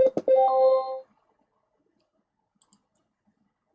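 A few sharp knocks at the start, running straight into a loud, steady, buzzy tone that ends after about a second. Faint computer mouse clicks come later, near the end.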